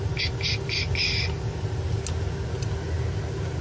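A steady low background rumble, with four short high-pitched chirps or rustles in quick succession in the first second and a half and a faint tick a little after two seconds.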